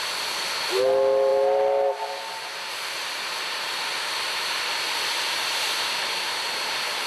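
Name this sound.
steam locomotive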